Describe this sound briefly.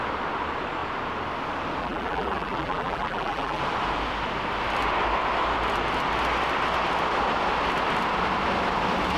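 Electric-hauled double-deck passenger train passing close by: steady rolling of steel wheels on the rails.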